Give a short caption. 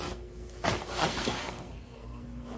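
Soft rustling of a cotton-blend hoodie's fabric as it is grabbed and lifted off the heat press, a few brief brushes over a faint steady hum.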